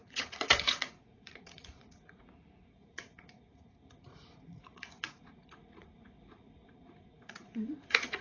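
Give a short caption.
Plastic wrapper of a packet of mini yakgwa being opened and handled.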